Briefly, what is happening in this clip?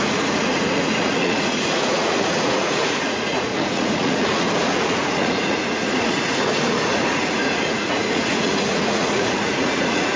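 Intermodal container train's well cars rolling past at speed: a steady, loud rumble and rattle of steel wheels on rail, with faint high wheel squeal coming and going.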